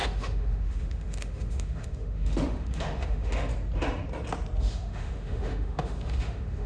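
Scattered light clicks and taps of a plastic wall clock case being turned over and its hands being pressed onto the quartz movement's spindle, over a steady low hum.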